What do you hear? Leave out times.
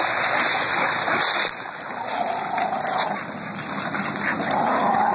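Dogs splashing and wading through a shallow creek, water churning around their legs, with the dogs whimpering and yipping now and then.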